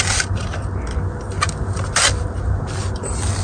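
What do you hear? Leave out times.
Scattered clicks, rustles and scrapes of gear being handled while a pop-up ice shanty is set up, over a steady low rumble.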